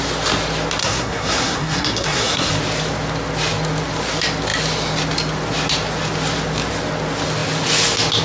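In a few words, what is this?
thread on nails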